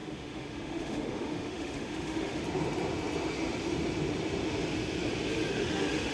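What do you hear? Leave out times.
Bombardier Movia 346 metro train running through an underground station without stopping: a low rumble that builds as it approaches, with a whine rising slightly in pitch as it passes.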